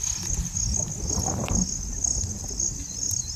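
Insects chirping steadily in a high, pulsing trill over a low rumble, with one sharp click a little under one and a half seconds in.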